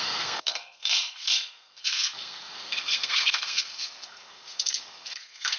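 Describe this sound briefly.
Lightweight folding fire pit being assembled: its thin metal rods and base plate clink and clatter irregularly as they are fitted together, with the fire sheet handled over it.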